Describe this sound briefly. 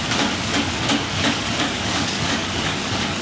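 Flat/satchel paper bag making machine running.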